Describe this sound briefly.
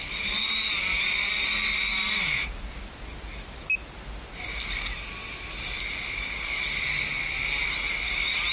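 HobbyKing X666 quadcopter's brushless motors and propellers whining steadily.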